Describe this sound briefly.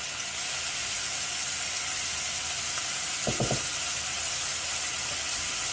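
Chicken drumsticks sizzling steadily as they brown in a frying pan.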